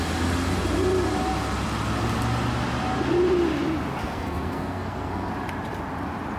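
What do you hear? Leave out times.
Road traffic rumbling.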